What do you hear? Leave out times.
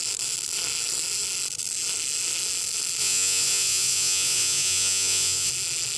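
MIG welding arc running steadily as a root bead is pushed along a 4 mm plate: a loud, even hiss.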